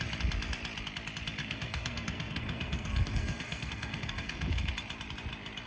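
A small petrol garden-machine engine running steadily and faintly, with a fast, even pulse, under occasional low rumbles.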